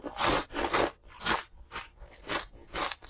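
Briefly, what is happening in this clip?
Ice being bitten and chewed up close: frozen ice cracking and crunching between the teeth in rapid, continuous crunches, with louder bites now and then.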